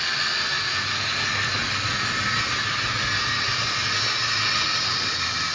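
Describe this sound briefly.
HO-scale electric model train running on its track: the steady whirr and rattle of the small locomotive motor and wheels on the rails.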